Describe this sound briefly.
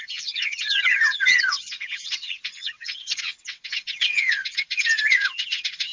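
Bird-lure recording mixing Eurasian golden oriole and small warbler ('fig bird') calls.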